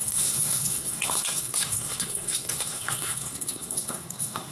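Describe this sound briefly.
Blended masala paste sizzling and crackling in hot oil in a steel kadai, with many small spits and pops.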